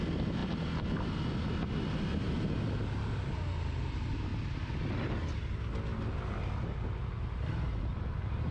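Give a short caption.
Motorcycle ridden through city traffic: its engine runs steadily under a continuous rushing road and wind noise.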